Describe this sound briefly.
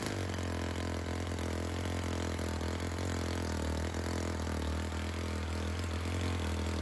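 Kiwi Mark II single-cylinder overhead-valve four-stroke model engine running steadily.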